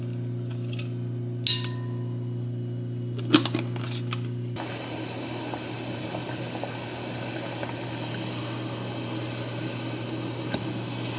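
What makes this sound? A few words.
kitchen scissors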